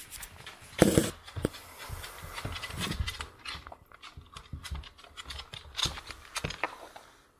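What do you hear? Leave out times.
A corgi squeezing and crawling under a low sofa on a wooden floor: scattered claw scrapes and clicks and fur rubbing.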